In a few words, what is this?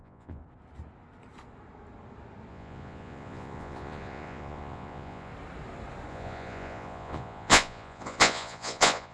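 snowboard landing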